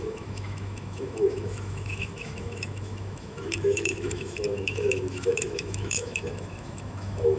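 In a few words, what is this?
pocket watch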